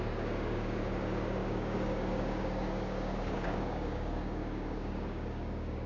Charleroi, Belgium - Charleroi station
Walking in the Charleroi train station, and after in the Tramway station. Quite the same sounds as Flavien Gillié who was at the same place a year ago.